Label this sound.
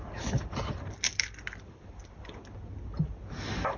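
chopsticks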